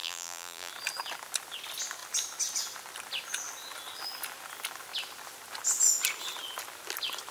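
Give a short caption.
Close-up eating sounds: wet lip smacks and chewing of grilled chicken, with meat being torn apart by hand, as a run of sharp irregular clicks. A few bird chirps sound faintly behind them.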